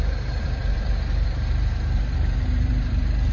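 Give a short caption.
A 2010 Mini John Cooper Works' turbocharged 1.6-litre four-cylinder idling steadily, still cold after a cold start.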